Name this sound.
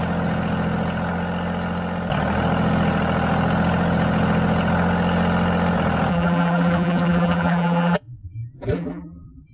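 toy motor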